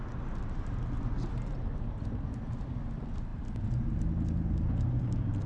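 Low, steady rumble of city street traffic that swells about four seconds in, with light irregular clicks of steps on the pavement.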